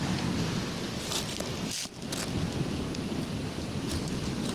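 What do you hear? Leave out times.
Pointed toe of a patent-leather high-heeled pump scuffing and knocking against a rough concrete step edge.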